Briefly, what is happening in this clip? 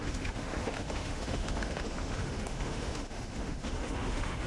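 Mountain bike descending a dirt trail at speed: a steady rush of wind and tyre noise on the action camera's microphone, with constant rattling clicks and knocks from the bike over rough ground.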